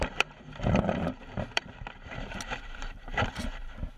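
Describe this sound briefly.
Close handling noise of a mesh landing net being worked by hands: a rapid, irregular run of knocks, clicks and scrapes as the net and frame rub and bump right at the microphone while a fish is freed from the mesh.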